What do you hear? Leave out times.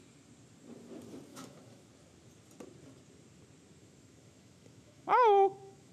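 A man imitating a hornbill's call to coax the bird closer.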